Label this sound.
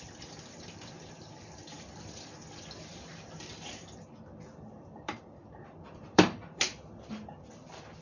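water tap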